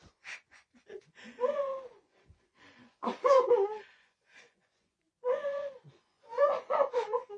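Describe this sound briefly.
Emotional sobbing and tearful laughter: high-pitched, broken cries, whimpers and gasping breaths in short bursts with pauses between them.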